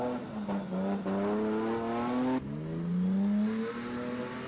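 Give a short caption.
Toyota Land Cruiser 80-series engine and exhaust revving under load while off-roading.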